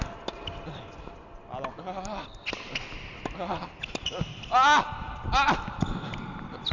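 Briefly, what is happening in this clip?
Tennis rally on an indoor hard court.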